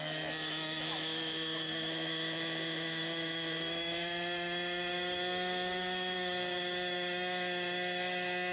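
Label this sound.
model airplane engine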